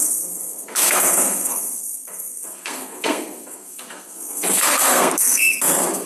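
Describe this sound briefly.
Showdown rally: the rattling showdown ball, with metal beads inside, rolls and rattles across the table and is struck by wooden bats and knocks off the wooden side walls, a string of sharp knocks.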